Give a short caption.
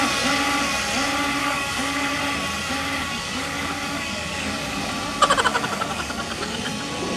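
The twin electric motors of a radio-controlled toy speedboat whining at a steady pitch.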